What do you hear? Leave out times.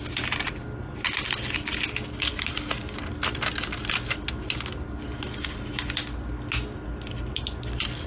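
Paper backing being peeled off clear transfer tape that holds a cut vinyl decal.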